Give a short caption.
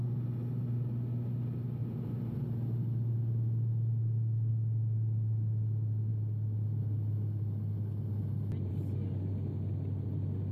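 Cabin drone of an ATR 72-500 turboprop in flight: the propellers' steady low hum over engine and airflow noise.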